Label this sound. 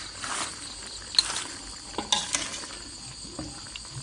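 ladle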